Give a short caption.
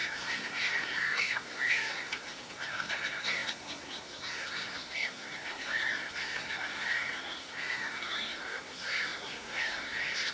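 Many birds calling at once: a dense, unbroken chorus of short high chirps and calls.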